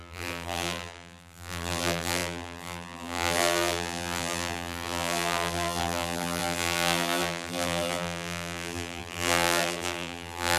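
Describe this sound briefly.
Monster truck engines revving hard in repeated bursts, pitch rising and falling as the trucks power across a dirt track.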